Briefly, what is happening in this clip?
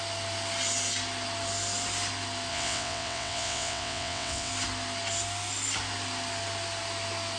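Canister vacuum cleaner running steadily. Its motor tone shifts slightly in pitch now and then as the open hose end is held against jeans and bare feet, with brief rubbing bumps from the hose.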